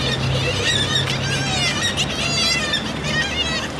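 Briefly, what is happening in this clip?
A colony of black-legged kittiwakes calling, many harsh calls overlapping one another.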